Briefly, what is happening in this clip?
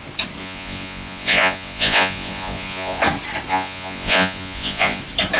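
Caged lovebirds giving brief, sharp chirps at irregular intervals, a couple of dozen in all.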